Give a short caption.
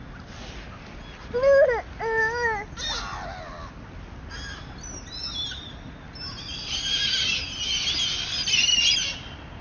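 Mallard ducks quacking and gulls calling in short bursts.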